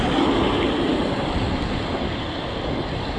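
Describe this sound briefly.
Wind rushing over the microphone of a moving bicycle, mixed with the hiss of tyres on a wet road.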